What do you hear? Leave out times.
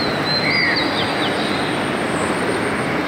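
Steady background noise of a city from a rooftop, an even hum of distant traffic.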